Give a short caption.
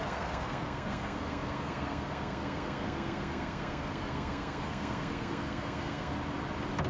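Kubota SVL95-2S rubber-tracked skid steer with its 96 hp Kubota diesel running steadily as it drives about.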